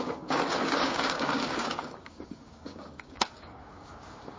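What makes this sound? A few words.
dolly wheels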